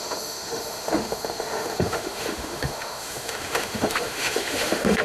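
Scattered light knocks and clicks on a small fishing boat as gear is handled, with a louder knock just before the end.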